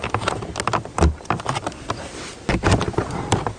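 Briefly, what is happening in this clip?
Irregular clicks and knocks of small plastic and metal parts as a Dometic Seitz window stay is clipped back together at the window frame and worked with a screwdriver.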